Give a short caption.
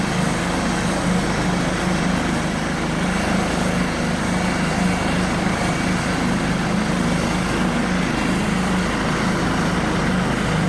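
Eurocopter EC135 air ambulance helicopter running on the helipad, its turbines and rotor making a loud, steady sound.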